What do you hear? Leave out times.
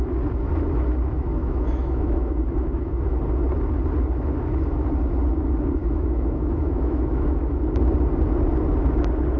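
Steady, loud wind buffeting on the microphone of a handlebar-mounted camera on a road bike moving at speed, with a deep rumble from the tyres rolling on asphalt.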